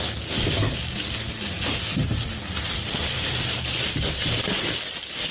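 Grey plastic mailing bag crinkling and rustling as hands handle it, with a few small clicks.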